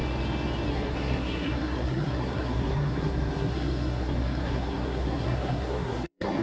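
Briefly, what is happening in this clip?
A passenger river boat's engine running steadily with a low drone while the boat cruises.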